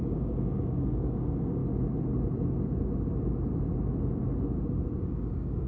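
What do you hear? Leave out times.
Steady drone of an airliner cabin: engine and airflow noise with a constant low hum.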